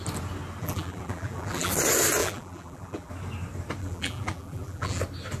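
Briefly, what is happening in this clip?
Close-up eating of instant ramen.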